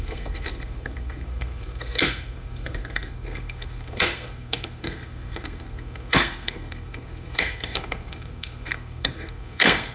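Needle-nose pliers gripping and prying at a plastic push-on star washer keeper on a starter motor's shaft end: sharp clicks and snaps about every two seconds, with a quick run of several near the end as the keeper comes off.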